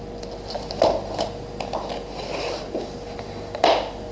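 Hands opening a cardboard trading-card box, pulling off the tape and folding back the flaps: faint rustling with two sharp snaps, about half a second in and near the end.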